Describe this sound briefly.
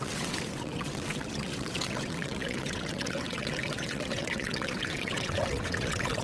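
Water trickling along a small irrigation ditch beside a rice paddy.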